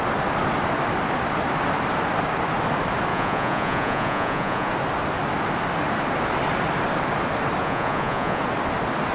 Caminho Lagoinha, Portugal - Lagoa Funda
This lagoon is located within the volcanic caldera of the Sierra de Santa Bárbara at about 900 meters altitude. It is surrounded by a varied endemic vegetation of Macaronesia. A windy day.
Recorded with Zoom Hn4 Pro.